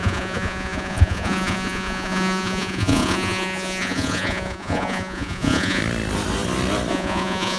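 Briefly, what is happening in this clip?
Several off-road motorcycles and quad bikes revving as they pull away through soft sand, their engine notes rising and falling in pitch again and again.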